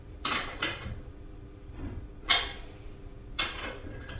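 Bicycle tyre and wheel rim being worked by hand during a tube change: four sharp clinks and snaps about a second apart, the third the loudest, each with a brief ringing tail.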